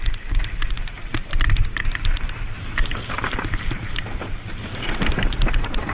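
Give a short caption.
Trek Stache 7 mountain bike ridden over a rocky dirt trail: tyres crunching on dirt and stones, with frequent sharp clicks and rattles from the bike over bumps. Wind buffets the microphone in a constant low rumble.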